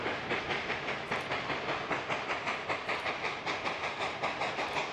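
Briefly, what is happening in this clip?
Freight cars rolling past with the clickety-clack of wheels over rail joints.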